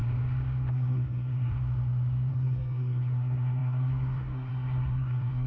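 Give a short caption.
Snowmobile engine running steadily under way, a constant drone with a few brief dips and rises in pitch as the throttle changes.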